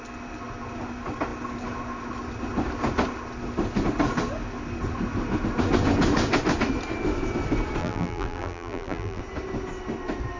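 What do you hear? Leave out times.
Seibu 2000 series electric train running.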